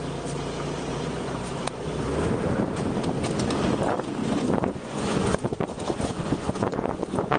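A vehicle's engine running with a steady low hum. From about two and a half seconds in, louder, irregular wind buffeting on the microphone covers it as the vehicle moves along.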